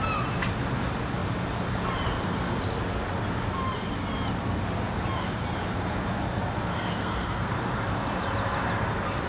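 Gulls calling: short, scattered calls, several at a time, over a steady low machinery hum.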